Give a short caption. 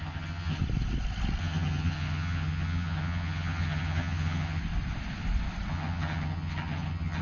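Farm tractor's six-cylinder diesel engine running steadily as it drives past towing a silage trailer.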